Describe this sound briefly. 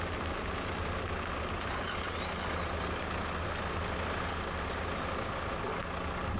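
Steady vehicle and road-traffic noise in a traffic jam: a continuous low rumble with a few short clicks.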